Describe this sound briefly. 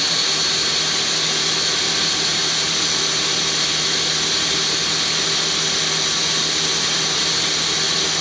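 Countertop blender motor running steadily as it purées a full jar of green smoothie, the final blend.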